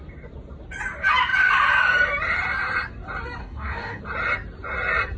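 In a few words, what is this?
junglefowl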